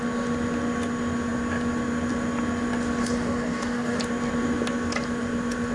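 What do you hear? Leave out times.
Light metallic clicks and taps of a hex key and screws on an aluminium base plate as the bearing screws are tightened, scattered and irregular.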